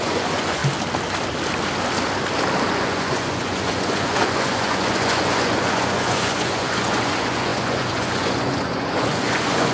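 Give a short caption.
Waves and churning surf with wind buffeting the microphone.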